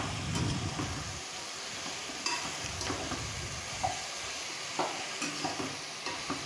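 A metal spatula stirring cauliflower florets through onions and tomatoes frying in oil in a pot, over a steady sizzle, with several short clicks and scrapes as it knocks against the pot's sides.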